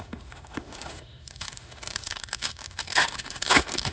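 Foil wrapper of a MetaZoo Wilderness booster pack being crinkled and torn open: a run of crackling that builds about halfway through and is loudest near the end.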